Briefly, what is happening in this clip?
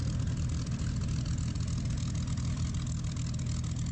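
Propeller engines of World War II fighters (a P-47 Thunderbolt, a P-40 Kittyhawk and an F4U-7 Corsair) running at low power as they taxi past one after another, a steady loud rumble.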